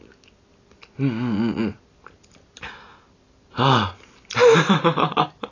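A quiet sip of hot coffee, then a man's appreciative 'mmm' hum, a breath out, a sighed 'ahh' about four seconds in, and a short laugh near the end.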